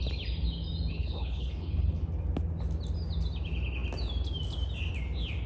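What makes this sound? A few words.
songbird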